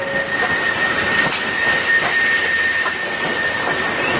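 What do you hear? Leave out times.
Steam locomotive Energie 507 running in with its train and passing close by.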